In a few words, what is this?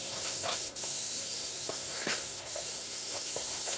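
spray paint can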